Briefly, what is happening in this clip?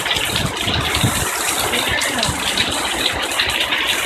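Heavy downpour: steady, dense rain with water gushing off a roof edge and splashing down.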